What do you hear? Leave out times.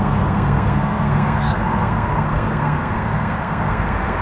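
Road traffic at an intersection: car and truck engines running with a steady low hum and tyre noise. A few faint, short high chirps sound over it.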